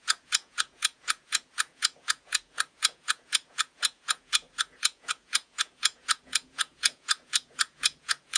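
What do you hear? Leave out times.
Alarm clock ticking.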